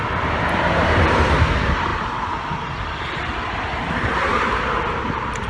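Road traffic passing close by: a tyre-and-engine wash that swells about half a second in and again near the end, over wind buffeting the microphone with a low rumble.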